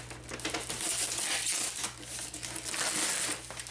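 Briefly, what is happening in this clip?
Cardboard shipping box being slit open with a kitchen knife and unpacked: irregular scraping, tearing and crinkling of cardboard, tape and packing material.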